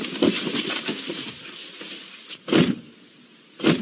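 People getting out of a car: rustling and shuffling at first, then two car doors shut with a thud, about a second apart.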